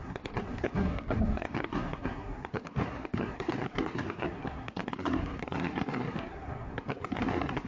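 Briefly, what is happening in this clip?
Daytime fireworks barrage: a dense, rolling run of rapid firecracker bangs.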